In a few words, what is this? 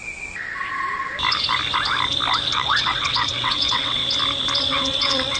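frog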